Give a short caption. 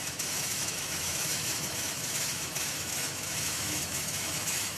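Gas-metal-arc (MIG/MAG) welding.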